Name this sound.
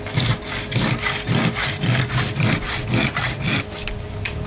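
hand saw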